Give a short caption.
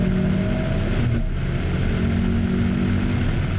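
Audi Quattro A2 Group B rally car's turbocharged five-cylinder engine running hard at racing speed, its pitch rising and falling with the throttle, heard from the bonnet.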